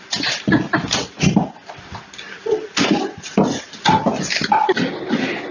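Scuffling and irregular knocks with short grunts and huffs as a large dog struggles against being pushed into a bathtub.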